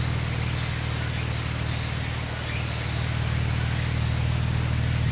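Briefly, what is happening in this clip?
BMW E61 530i's 3.0-litre N52B30A naturally aspirated inline-six idling steadily through an aftermarket muffler, heard at the twin tailpipes.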